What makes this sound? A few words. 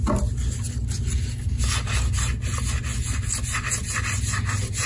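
trading cards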